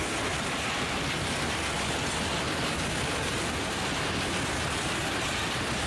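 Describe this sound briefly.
Freight train of tank wagons rolling past close by: a loud, steady rumble of steel wheels running on the rails.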